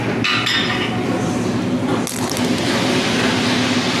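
Busy restaurant room noise with sharp clinks of tableware: two close together about half a second in, and another a little after two seconds.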